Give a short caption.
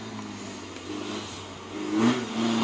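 Racing car engine revving hard and lifting off over and over while it weaves through a tight cone slalom.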